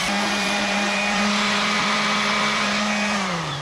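Random orbital sander running against an HDPE plastic block, a steady motor hum with sanding hiss. About three and a half seconds in it is switched off, and the hum falls in pitch as the motor winds down.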